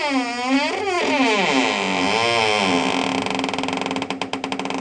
Creaking wooden door 03
Recorded in my bathroom, the wood door is pretty light. Opening.
with h5+sgh6
bright, close, creak, creaking, door, light, old, open, squeak, squeaking, squeaky, wood, wooden